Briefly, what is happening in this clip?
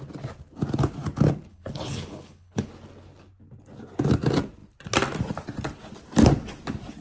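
Scissors cutting open a cardboard box, with cardboard scraping, tearing and rustling in irregular bursts and sharp clicks as the flaps are pulled apart.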